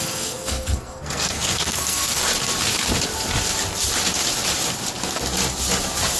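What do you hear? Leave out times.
Plastic bag of fine pine shavings crinkling and crackling as it is gripped and tipped, with the dry shavings rustling inside.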